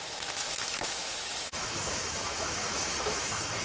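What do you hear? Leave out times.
Scattered sharp clicks and light metal clatter over a soft hiss, from a wrench and bolt being worked by hand on a lawn tractor engine's blower shroud.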